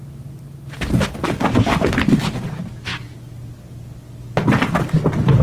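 An excited small dog running about, panting and scrabbling, in two bursts of quick patter and rustle: one about half a second in and one near the end.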